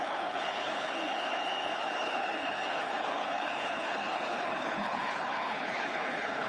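Football stadium crowd noise: a steady wash of many voices from the stands, holding level through a play.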